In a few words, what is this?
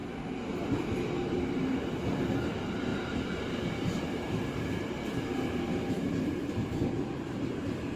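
commuter train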